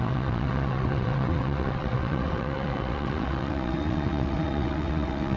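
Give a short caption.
Moving electric train heard from inside the carriage.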